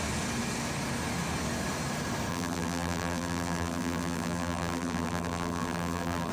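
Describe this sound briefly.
Shinkansen N700-series train pulling slowly into the platform: a steady rumble of wheels and running gear.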